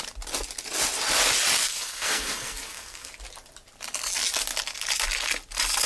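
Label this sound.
card pack wrapper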